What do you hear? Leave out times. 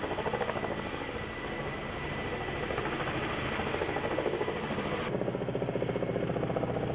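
Kamov Ka-32 coaxial-rotor firefighting helicopter running steadily while it hovers with a water bucket slung on a long line, with continuous rotor and turbine noise.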